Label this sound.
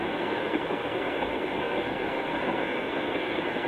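freight train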